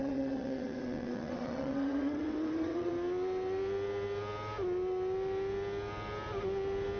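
Kawasaki superbike's inline-four engine heard on board at racing speed: the revs sag slightly through a bend, then climb steadily under hard acceleration, fall sharply on an upshift about four and a half seconds in, dip briefly once more and pull on, with wind rush underneath.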